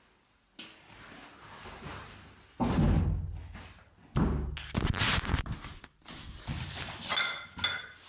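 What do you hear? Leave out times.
Handling noise from the recording camera being picked up and moved: a series of heavy thumps and bumps with rustling.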